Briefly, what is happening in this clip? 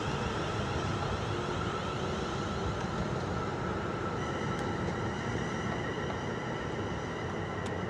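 Class 350 Desiro electric multiple unit pulling away, its traction equipment giving a steady high whine of several tones over a rolling rumble.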